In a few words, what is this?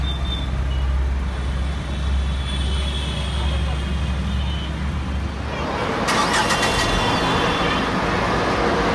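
car engine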